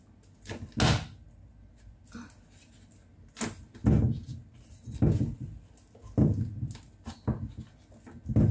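Pieces of butter cut with a kitchen knife and dropped into a stainless steel mixing bowl, giving a series of about seven dull thuds, roughly one a second.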